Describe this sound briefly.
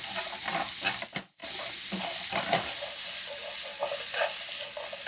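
Vegetables sizzling in a non-stick frying pan as they are stir-fried with wooden chopsticks: a steady hiss with frequent light clicks and taps of chopsticks and vegetables against the pan.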